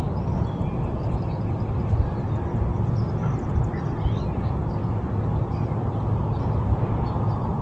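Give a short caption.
Birds calling at dawn: scattered short chirps and calls, a few louder, harsher ones standing out.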